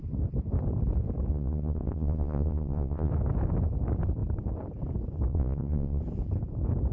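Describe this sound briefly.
Wind buffeting the phone's microphone as the bicycle rides along, a steady low rumble. A car passes on the road alongside.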